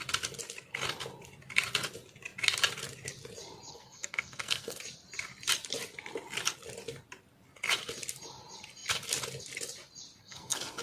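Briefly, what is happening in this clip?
A knife blade carving a block of re-molded soap pressed together from soap chips, making a dense run of crisp, crunchy crackles as chunks and flakes break off. The crackling is irregular, with brief pauses between cuts.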